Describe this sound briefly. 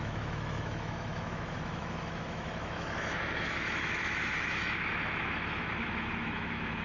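MBTA Silver Line bus engine idling with a steady low hum.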